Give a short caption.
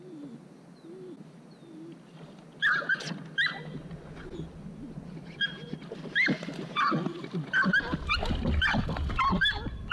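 A small dog yipping and whining excitedly while a hooked fish is played on the rod.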